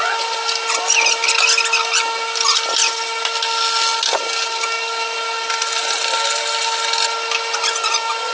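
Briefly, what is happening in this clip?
Work noise of hand tools on car body parts: irregular clicks, scrapes and rubbing over a steady high hum.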